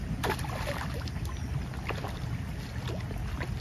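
A hooked fish splashing in shallow canal water: one sharp splash about half a second in, then smaller splashes and flicks of water, over a steady low rumble.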